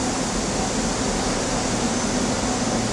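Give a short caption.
Seoul Metro Line 2 old 2000-series subway train pulling into an elevated station.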